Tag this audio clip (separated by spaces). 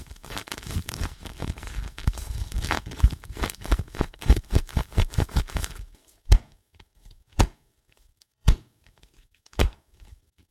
Foley handling-noise onesoundperday2018 wallet